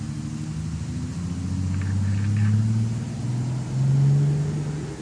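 A vehicle engine running, its pitch drifting up and down, loudest about three and four seconds in.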